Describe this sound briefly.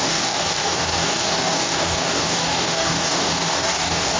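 Whole flour-dusted fish deep-frying in a wok of hot oil: a steady sizzle with a low steady hum underneath.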